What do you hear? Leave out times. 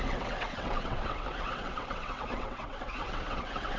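Close-up sound of an RC car driving over dry leaf litter: a steady motor and drivetrain whine under the crackle and crunch of dry leaves beneath its tyres.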